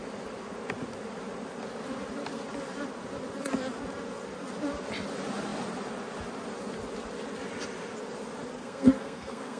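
Honeybee colony buzzing steadily in an open hive box, with a few light clicks and knocks as a frame is pried up and lifted out with a hive tool; the loudest is a sharp knock near the end.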